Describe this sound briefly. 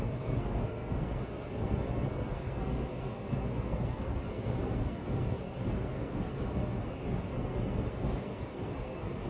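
Steady road noise of a vehicle driving at speed on a highway: a continuous low rumble of tyres and wind with a faint engine hum underneath.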